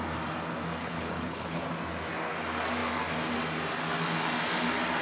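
Engine and propeller drone of a single-engine skydiving plane taxiing on the runway, steady in pitch and growing louder as it comes nearer.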